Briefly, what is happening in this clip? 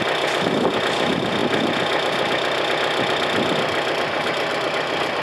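Tractor engine running steadily while its rear-mounted rotary tiller churns shallowly through leaf mold.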